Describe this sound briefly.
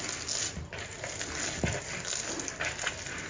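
Wet wholemeal and semolina sourdough dough being kneaded by hand in a plastic bowl: irregular sticky squishing and crackling as the fingers press and squeeze it, with a few soft thumps. The dough is wet and sticky while freshly added water is worked in.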